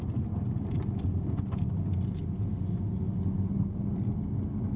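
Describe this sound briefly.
Car driving on a gravel road: a steady low rumble of tyres and engine, with scattered small clicks and ticks throughout.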